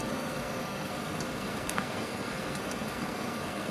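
Steady room tone: an even background hiss with a low hum, and a single faint click about two seconds in.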